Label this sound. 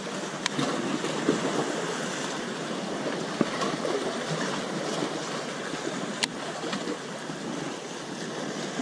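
waves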